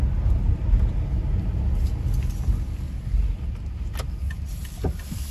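Steady low rumble of a Toyota HiAce camper van driving, with a few light clicks in the second half.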